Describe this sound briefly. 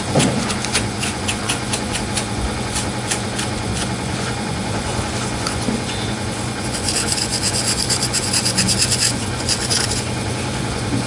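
Comb teeth scratching and raking through coarse, tightly coiled hair and across the scalp as cornrows are picked apart, in clusters of quick crackly scratches. A steady low hum runs underneath.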